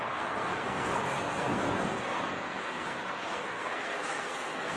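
Freight cars, boxcars and tank cars, rolling steadily past: a continuous noise of steel wheels on the rails.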